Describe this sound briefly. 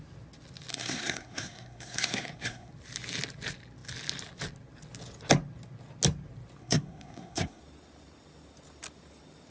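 Slime being pressed by hand: a tub of foam-bead slime gives runs of crackling and a few sharp pops.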